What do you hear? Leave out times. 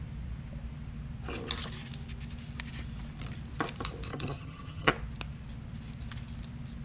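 A few scattered small clicks and rustles of hands handling small plastic drone parts as micro motors are pressed into a Blade Inductrix's plastic ducted frame, over a steady low hum.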